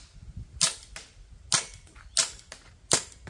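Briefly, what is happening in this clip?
A paintball marker fired repeatedly at a target.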